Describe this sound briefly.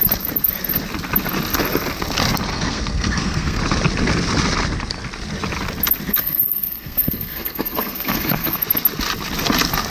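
Hardtail mountain bike ridden over a rough dirt trail: tyre noise with frequent rattling knocks over bumps, and wind rumbling on the microphone.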